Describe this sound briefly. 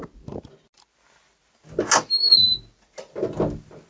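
Wooden bedroom door being handled.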